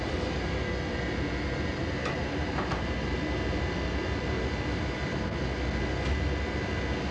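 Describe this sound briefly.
Cinema film projector running in its projection room: a steady mechanical whirr and hum with a few faint clicks.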